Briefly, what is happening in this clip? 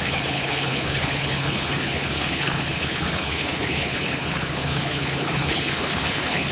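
A boat's engine running steadily.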